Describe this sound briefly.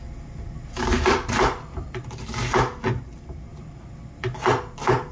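Chef's knife cutting a red onion on a wooden cutting board: a few single cuts.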